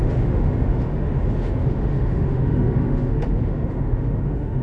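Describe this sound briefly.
Steady low rumble of a car driving on an asphalt road, heard from inside the cabin: engine and tyre noise at a constant cruising speed.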